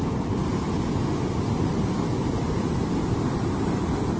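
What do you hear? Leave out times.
Large volume of canal water rushing and churning down a concrete channel, a loud, steady rush of white water with most of its weight in the low end.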